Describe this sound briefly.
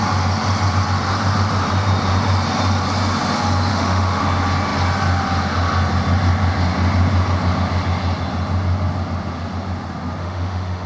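Train running past.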